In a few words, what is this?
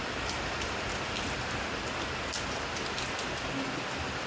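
rain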